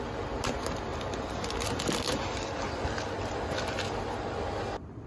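Plastic-wrapped instant noodle cups being handled on a shelf: a few sharp crinkles and clicks over a steady low background hum. The hum drops away suddenly near the end.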